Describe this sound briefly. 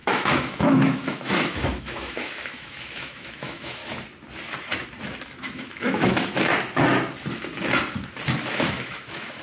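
A plastic courier mailer bag being slit open with a blade and torn apart, the plastic crinkling and rustling with irregular scrapes and sharp crackles as a cardboard box is pulled out of it.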